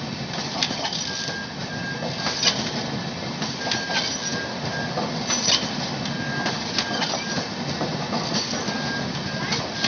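Passenger train coaches rolling past close by: a steady rumble and hiss of wheels on rail, with sharp clicks about every second as the wheels run over the track.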